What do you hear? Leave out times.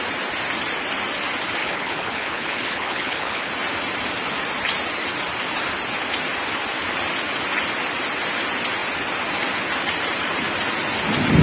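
Heavy rain falling steadily on gravel and puddle water, an even hiss.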